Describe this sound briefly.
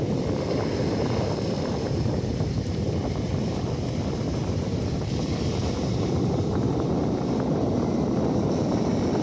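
Wind buffeting the microphone on a ship's open deck: a steady, loud low rumble with no break.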